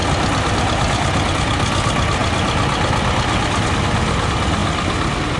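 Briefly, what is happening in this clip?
Vladimirets T-25 tractor's two-cylinder air-cooled diesel running steadily while pulling a mounted plow through the soil.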